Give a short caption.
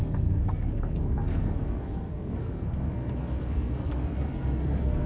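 Heavy truck's diesel engine and road noise heard inside the cab while cruising on the highway: a steady low drone with no gear changes.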